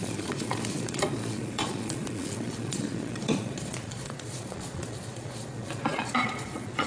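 A wire whisk and a spoon stirring in stainless steel pots, with scattered clinks of metal against the pot sides and a few sharper clinks near the end.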